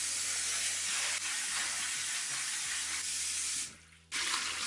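Kitchen tap water running into a glass bowl of green lentils, a steady splashing hiss as the bowl fills for rinsing. It breaks off for about half a second about four seconds in, then runs again.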